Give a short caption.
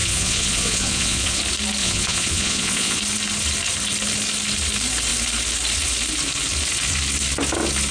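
Sliced cow udder, red pepper and cabbage sizzling on a hot grill plate: a steady frying hiss, with a couple of sharp ticks from the pan.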